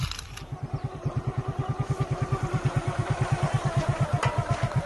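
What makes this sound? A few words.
tractor engine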